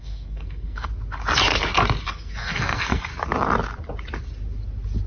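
A picture-book page being turned and pressed flat by hand, with soft, irregular paper rustles and crinkles over about two seconds.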